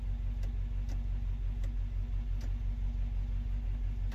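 A 1966 Ford Cortina 1500's four-cylinder engine idling steadily, heard from inside the cabin, with a few faint clicks over the low hum.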